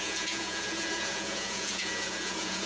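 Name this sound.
flour mill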